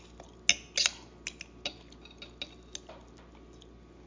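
Metal fork and knife clinking and scraping against a dinner plate while cutting food: scattered light clicks, the loudest pair about half a second in.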